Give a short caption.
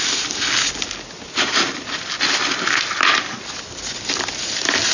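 Hands squeezing and crumbling cornstarch powder and pressed cornstarch pieces: a continuous crunching and crackling with sharp snaps now and then.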